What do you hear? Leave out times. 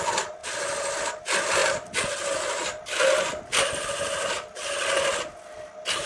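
Wood lathe turning a large cylinder of wood while a hand-held turning tool cuts into it. For most of the clip the cuts come in short repeated strokes over a steady tone.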